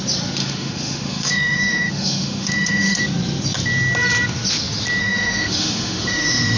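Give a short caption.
Toyota Corolla's key clicking into the ignition lock.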